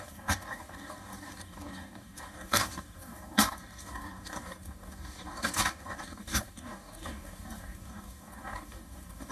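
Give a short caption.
Hand truck wheels rolling over a concrete sidewalk.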